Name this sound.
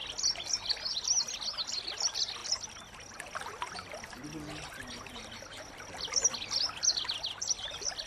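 songbird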